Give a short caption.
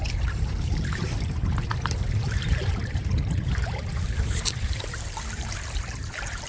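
Water rushing and splashing along the hull of a small sailboat under sail, over a steady low rumble.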